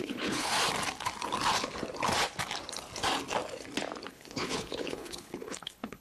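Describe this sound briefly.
Close-up crunching and cracking as edible replica phones are bitten and chewed.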